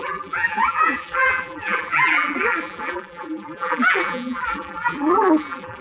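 Week-old F1 Goldendoodle puppies crying in many short, high squeaks that rise and fall, several puppies overlapping at once.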